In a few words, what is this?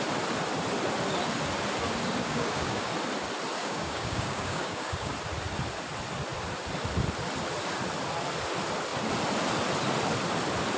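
ocean waves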